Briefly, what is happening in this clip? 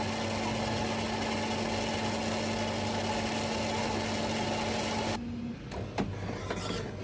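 Franke A600 bean-to-cup coffee machine running its brew cycle. First there is a short motor hum.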